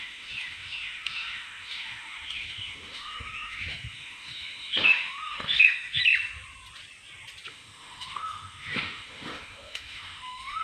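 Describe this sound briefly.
Several birds chirping and calling.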